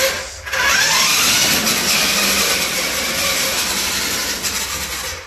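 Kyosho Double Dare electric RC monster truck driving on a concrete floor: its motor and gears whine along with the tyres. The whine rises in pitch as it speeds up about half a second in, then fades as the truck runs off into the distance and drops away near the end.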